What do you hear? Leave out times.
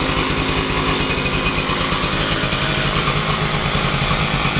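Puch Maxi Luxe moped's two-stroke engine, fitted with a chambered expansion pipe, starting: a few faint clicks.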